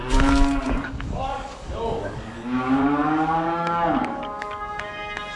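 Cattle mooing: a call at the start, a short one about half a second in, and one long moo about two and a half seconds in.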